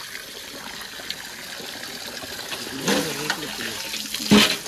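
Water sloshing and splashing as blankets are washed by hand in basins of soapy water, with one louder sudden sound near the end.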